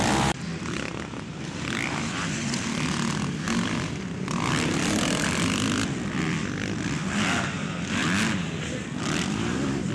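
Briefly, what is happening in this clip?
Several motocross bikes racing, their engines revving up and dropping back over and over.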